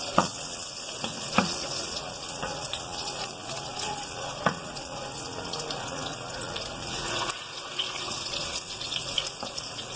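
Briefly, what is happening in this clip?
Plantain slices frying in hot oil in a pan, a steady sizzle, with a few sharp clicks of a spatula against the pan.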